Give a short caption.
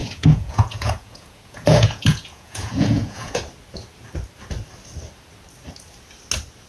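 Raw chicken breast fillets being handled and laid into a glass baking dish: scattered soft slaps and light taps.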